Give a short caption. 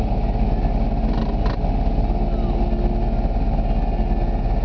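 ATV engine idling steadily.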